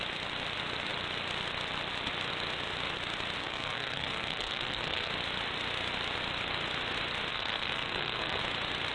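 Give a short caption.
Loud, steady hiss of static from the analog FPV video link's audio channel, recorded by the goggles' DVR, with no motor pitch heard in it. The pilot is unsure of its cause and suspects a low goggle battery.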